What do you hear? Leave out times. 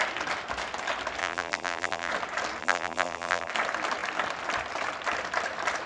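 Many people clapping together from the surrounding apartment blocks, a dense, steady applause.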